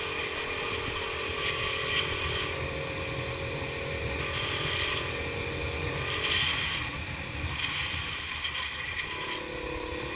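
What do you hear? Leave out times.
Go-kart engine heard onboard, running hard with its note dropping and picking up again several times as the kart slows for corners and accelerates out. A low rumble runs underneath.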